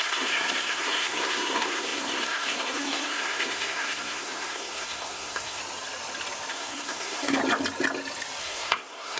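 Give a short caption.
An American Standard Cadet toilet flushing.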